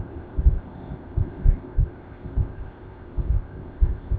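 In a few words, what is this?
car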